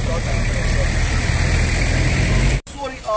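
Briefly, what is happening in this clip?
Truck and car engines running as the vehicles drive through shallow floodwater over a road, with water splashing under the tyres. The engine noise swells as each vehicle comes near, and the sound breaks off abruptly several times.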